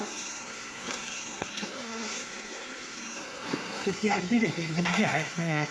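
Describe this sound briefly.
Honey bees buzzing around their comb, a steady hum.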